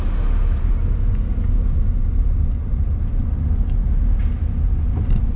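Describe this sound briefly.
Steady low rumble of a car being driven on town roads: engine and tyre noise heard from inside the cabin.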